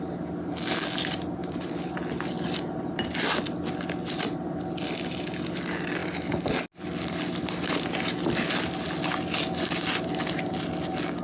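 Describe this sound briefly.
Crunchy foam slime, slime packed with foam beads, being squeezed and kneaded by hand, the beads giving many short crackles and pops at an irregular pace.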